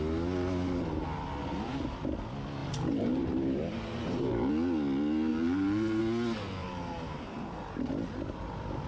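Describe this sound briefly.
Enduro motorcycle engines revving up and down over and over, the pitch rising and falling with quick throttle changes.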